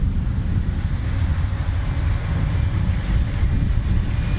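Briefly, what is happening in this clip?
Two GE P42DC Genesis diesel-electric locomotives heading an Amtrak passenger train, their engines running under power as the train approaches, with a deep steady rumble that grows as it draws near.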